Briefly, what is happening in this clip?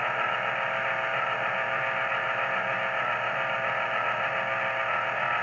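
Geepas GCJ5383 electric citrus juicer's motor running with a steady whine while a half fruit is pressed down on its reamer cone.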